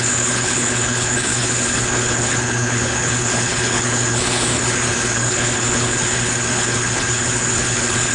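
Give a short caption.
Electric motor and propeller of a Multiplex Moviestar RC plane in flight, heard from its onboard camera: a steady hum with a high whine over rushing air noise. The pitch shifts slightly a few times as the throttle changes.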